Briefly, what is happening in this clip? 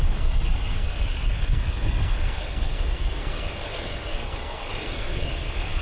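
Panavia Tornado's twin RB199 turbofans idling on the ground.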